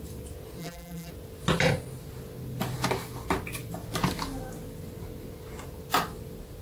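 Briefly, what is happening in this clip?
Metal spoon tapping and scraping against a plastic butter tub and a frying pan while butter is spooned into the pan: a handful of light, sharp clicks.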